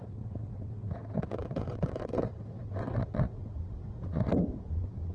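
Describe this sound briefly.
Handling noise as a phone camera is worked around inside a Cessna 150 horizontal stabilizer.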